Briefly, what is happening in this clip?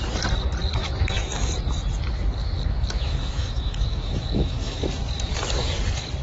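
Crickets chirring steadily in the grass, faint and high-pitched, with scattered light rustles and crackles as a small dog sniffs through grass and dry leaves, over a low steady rumble.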